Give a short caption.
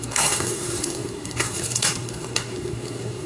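Stone beads and a metal chain clicking and clinking lightly as a beaded necklace is handled: a scattering of faint, irregular clicks.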